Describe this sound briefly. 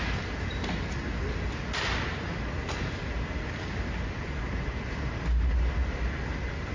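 A rifle drill team's unison stomps and rifle strikes on a hardwood court, echoing in a large hall.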